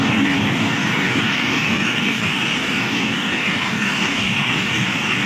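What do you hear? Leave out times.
Pakistan Railways AGE30 diesel locomotive 6009 hauling a passenger train past at speed.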